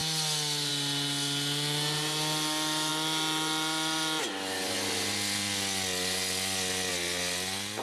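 Two-stroke gas cut-off saw running at full speed, its blade cutting stone with a bright hiss over the engine note. About halfway through, the engine pitch drops suddenly and then holds; the sound cuts off abruptly near the end.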